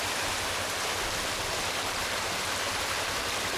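Rushing water of a stream: a steady, even hiss of flowing water.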